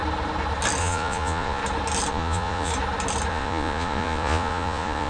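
Steady low mechanical hum, with a run of short rattling and scraping noises from about one to three and a half seconds in as a fishing rod and reel are handled.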